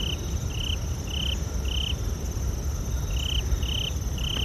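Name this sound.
footsteps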